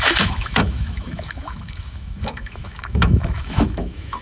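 A few short splashes and knocks at the side of a small fishing boat as a hooked striped bass thrashes at the surface, the two strongest in the first second, over a low wind rumble on the microphone.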